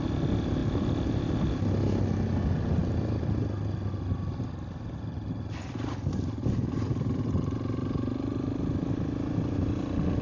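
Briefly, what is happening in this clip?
Yamaha XTZ 250 Lander motorcycle's single-cylinder engine running steadily while riding on a dirt road, its pitch drifting slightly up and down, with a rough rumble underneath.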